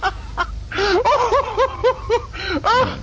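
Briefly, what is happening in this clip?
A person laughing in a long run of short, high-pitched chuckles, each rising and falling in pitch.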